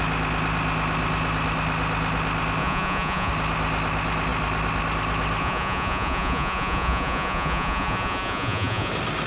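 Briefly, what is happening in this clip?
Large diesel engine idling steadily.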